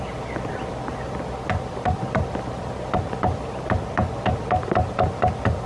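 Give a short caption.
Firewood being chopped or split with a blade.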